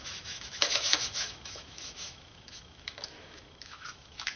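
Hands pressing and rubbing masking tape and newspaper down onto an engine block: paper rustling and tape scraping, loudest in the first second, then fainter handling with a few light clicks.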